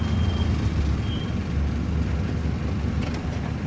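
A car engine running steadily, a low rumble, from a TV episode's soundtrack, with faint thin high tones in the first second and a half.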